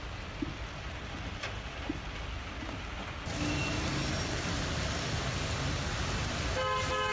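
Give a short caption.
Road traffic noise in heavy rain, a steady rumble of vehicle engines and tyres.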